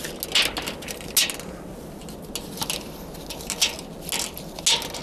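A tape measure being handled against a wooden post: a few scattered clicks and rustles, the sharpest about a second in.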